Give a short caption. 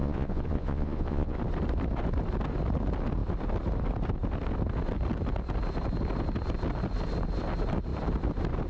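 Wind rushing over a helmet-mounted camera's microphone, mixed with motorcycle engine and road noise at highway speed.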